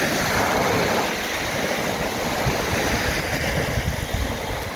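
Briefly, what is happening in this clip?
Small waves breaking and washing up a sandy beach.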